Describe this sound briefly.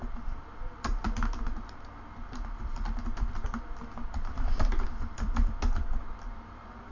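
Typing on a computer keyboard: irregular runs of keystrokes with brief pauses.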